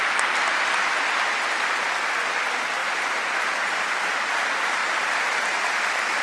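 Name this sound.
audience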